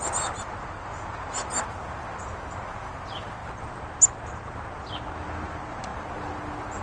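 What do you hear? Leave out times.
Small songbirds calling at a feeder.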